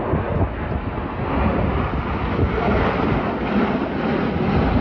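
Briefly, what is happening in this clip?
A nine-jet formation.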